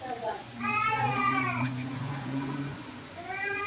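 Cat meowing: a long drawn-out meow about a second in, then a shorter, rising one near the end.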